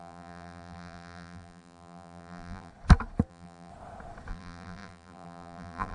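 Skis scraping and hissing over the snow in turn after turn, a stretch of hiss every second or so with quieter gaps between. Two sharp knocks close together about halfway through are the loudest sounds.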